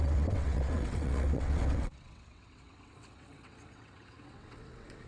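A vehicle running close to the microphone, a loud low rumble with scattered knocks, cuts off suddenly a little over one and a half seconds in. After that a vintage military jeep on a dirt bush track is faint and slowly grows louder as it approaches.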